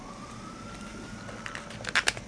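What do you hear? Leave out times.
Scattered sharp plastic clicks and snaps as the Nokia N73's front fascia is unclipped from its housing.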